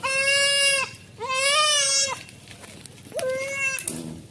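Baby goat bleating in distress as it is seized by a predator: two long bleats, then a shorter one about three and a half seconds in, with two sharp clicks near the end.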